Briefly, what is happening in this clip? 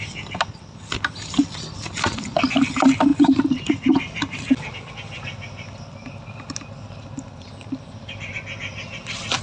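Small birds chirping and calling in short repeated phrases.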